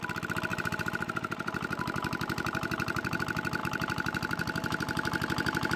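Small single-cylinder diesel engine of an irrigation water pump running with a fast, even chugging beat, freshly started and gradually getting louder, with a steady whine above it.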